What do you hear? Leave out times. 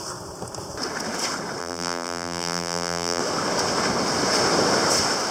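Small waves breaking and washing up a shingle beach, with wind buffeting the microphone.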